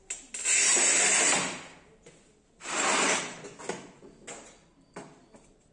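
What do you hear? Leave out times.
Carbide wheel of a homemade tile scorer scratching along a porcelain tile in one quick stroke.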